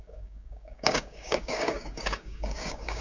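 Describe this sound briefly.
Hands handling and pressing a small cardstock gift box: a few sharp clicks and taps of card.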